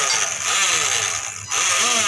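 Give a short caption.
Small electric motor in a homemade PVC submarine motor housing, running a propeller under water and whining as its speed is varied.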